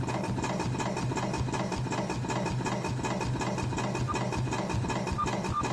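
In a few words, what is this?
rhinestone machine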